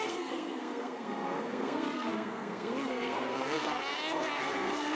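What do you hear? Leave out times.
Several kartcross buggies racing together, their high-revving 600 cc motorcycle engines rising and falling in pitch over one another as they accelerate and brake through the corners.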